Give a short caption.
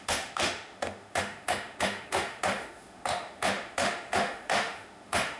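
Claw hammer tapping glued mahogany wedges into the kerfs of a stool's through-tenons, spreading the tenons tight.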